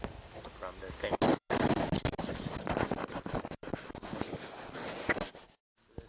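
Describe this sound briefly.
Hard plastic parts of a ride-on toy being handled and worked loose by hand, making irregular scraping, clicking and knocking with a few sharper knocks.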